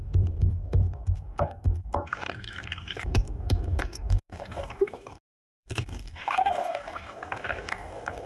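Food-preparation sounds: a quick run of dull thumps of raw meat hitting a wooden cutting board, then sharp clicks, and after a brief break, wet squishy sounds of minced meat being mixed.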